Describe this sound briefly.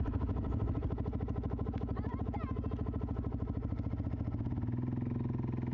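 Suzuki DRZ400SM's single-cylinder four-stroke engine running while ridden at low speed.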